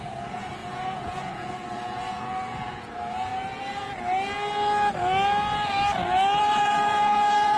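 Two-stroke snowmobile engine held at high revs to keep the sled planing across open water: a steady high-pitched wail. In the second half its pitch dips and climbs back three times, about a second apart, and it grows louder toward the end.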